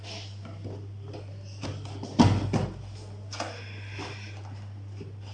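A steady low hum with scattered knocks and clunks, the loudest a sharp knock about two and a half seconds in.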